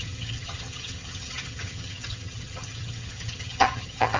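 Masala-coated salmon fillet frying in coconut oil in a grill pan: a steady sizzle with small crackles. A few sharp clicks stand out near the end.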